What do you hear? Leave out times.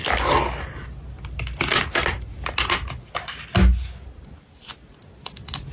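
Paper memo cards and cardboard handled by hand.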